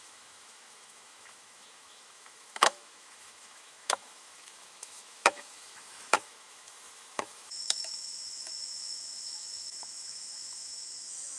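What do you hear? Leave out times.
Food-preparation sounds in a series of short cuts.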